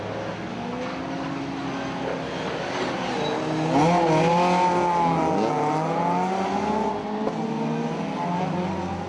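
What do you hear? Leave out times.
Rally car engines at full throttle, the note climbing through the gears and dropping back on lifts and braking as a Mk1 Ford Escort and a Citroën hatchback race around a circuit.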